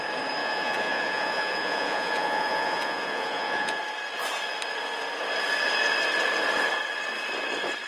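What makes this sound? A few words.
locomotive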